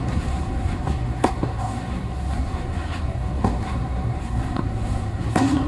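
Tennis ball struck back and forth in a rally on a clay court: four racket hits roughly two seconds apart. The second and fourth hits are the loudest.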